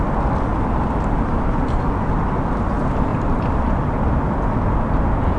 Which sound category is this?
Soundscapes > Urban